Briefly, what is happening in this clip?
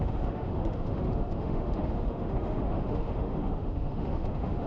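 Mountain bike descending a gravel track: tyres rolling over loose stones and wind buffeting the handlebar-mounted microphone, a loud steady rumble.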